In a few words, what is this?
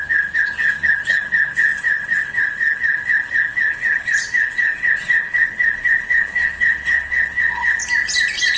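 partridge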